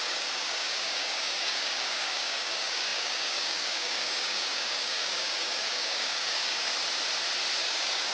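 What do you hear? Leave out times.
Heavy typhoon surf breaking on the coast, a steady roar of waves and spray.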